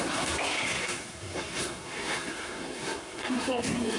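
A thump as a gymnast's hand and feet land on a folding gym mat during a one-handed cartwheel, followed by a few softer thuds and shuffles. A voice is heard briefly near the end.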